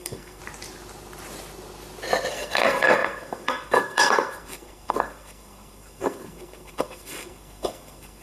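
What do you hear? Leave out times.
Plastic cups and sliding lids clacking and knocking against a Karlie Doggie Brain Train wooden puzzle board as a dog noses and paws them off in search of treats. The clatter comes in irregular bursts of several knocks, with quiet stretches between.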